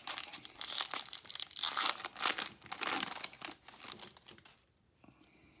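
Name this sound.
card pack wrapper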